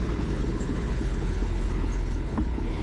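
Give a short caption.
Road traffic on a busy city street heard from a moving bicycle, under a loud, steady low rumble of wind on the bike-mounted camera's microphone, with scattered short knocks and rattles.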